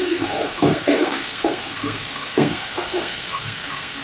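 Chopped onions sizzling in hot oil in a nonstick kadhai, frying toward light pink. A wooden spatula stirs them and scrapes the pan in uneven strokes over a steady hiss.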